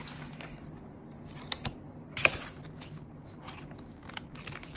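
Small clicks and rustles of paper money and plastic binder envelopes being handled, with one sharper click about two and a half seconds in.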